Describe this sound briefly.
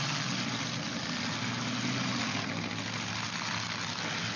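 Several demolition derby cars running and revving at once, their engine notes rising and falling, with scattered sharp bangs of cars hitting each other.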